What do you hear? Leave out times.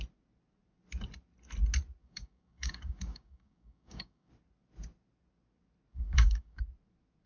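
Small metal parts clicking and knocking against a bench vise as a small wire connector is handled and clamped in the jaws.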